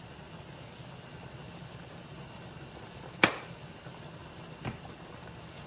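Kitchen sounds while a cream sauce heats: one sharp knock of something set down or tapped on the counter or pan about three seconds in, then a softer knock about a second and a half later, over a steady low hum.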